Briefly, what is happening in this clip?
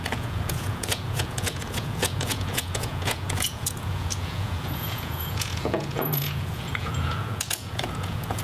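Phillips screwdriver loosening and removing the small screws of a laptop's cooling fan and heatsink assembly: many small, irregular metal clicks and ticks, over a steady low hum.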